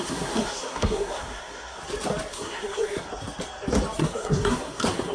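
Cardboard shoeboxes being handled: a string of light knocks, taps and scraping as a shoebox is pulled from a stack and its lid opened, the loudest knocks coming in the second half.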